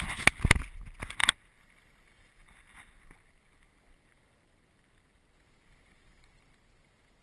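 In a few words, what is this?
camera handling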